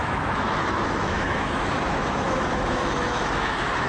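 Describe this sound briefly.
Steady traffic noise from the multi-lane road beside the platform.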